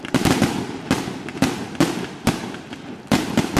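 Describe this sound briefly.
Aerial fireworks being set off.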